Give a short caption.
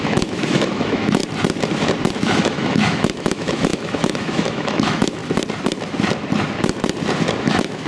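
Fireworks going off in rapid succession.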